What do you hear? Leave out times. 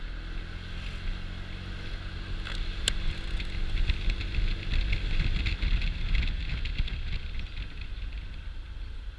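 Honda Dio scooter's single-cylinder engine running under way, its pitch rising and falling several times as the throttle opens and closes.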